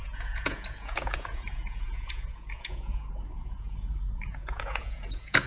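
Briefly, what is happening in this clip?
Small clicks, taps and rustles of hands handling an iPhone and its parts on a plastic repair holder, over a steady low hum.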